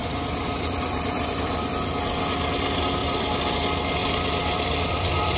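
Norfolk Southern diesel-electric freight locomotives running alongside, a steady low engine drone with a faint steady whine over it. It is mixed with the road noise of a car moving at the train's pace.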